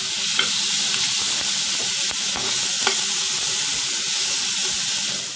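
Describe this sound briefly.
Chopped capsicum, carrot and green chillies sizzling in oil in a kadai, stirred with a spatula that clicks and scrapes against the pan now and then.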